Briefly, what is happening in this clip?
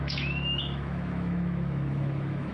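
A tailorbird ('chim sâu đầu đỏ') calls repeatedly.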